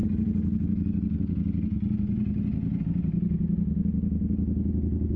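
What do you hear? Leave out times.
Motorcycle engine idling loudly close by, with a steady low rumble.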